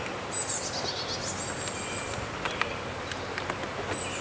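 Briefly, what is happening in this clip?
Songbirds singing in the surrounding woods over a steady low hum of honeybees around the open hive, with a few light clicks as wooden hive frames are worked loose and lifted.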